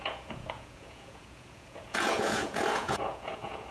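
Scissors cutting through folded paper: a few faint clicks, then a crackly cut of about a second midway.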